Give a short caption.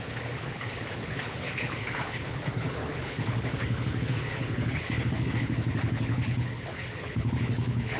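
LG Inverter Direct Drive front-load washing machine running a wash, its drum tumbling water and suds with a low, rhythmic hum.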